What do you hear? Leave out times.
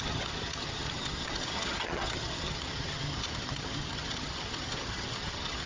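Thinly sliced sirloin steak sizzling and crackling steadily on a Blackstone flat-top griddle.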